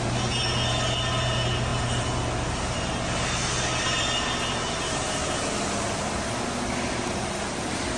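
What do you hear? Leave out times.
Steady low mechanical hum over an even hiss.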